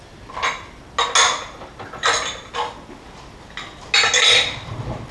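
Kitchenware clattering as it is moved about in a lower kitchen cabinet: a run of irregular clanks and clinks, then a louder thump near the end.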